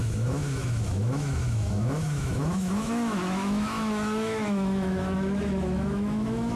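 Classic rally car's engine blipped four or five times at a standstill, then revving up as the car pulls away from the start and held at steady high revs as it drives off.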